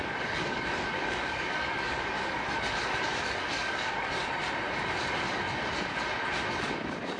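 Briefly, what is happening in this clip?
Empty timber wagons of a long freight train rolling past close by: a steady clatter of wheels over the rail joints, with a steady high ringing tone held above it.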